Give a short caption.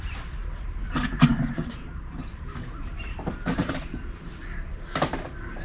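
An old desi diesel engine, a copy of a Ruston, running with a steady low drone, with a few sharp knocks.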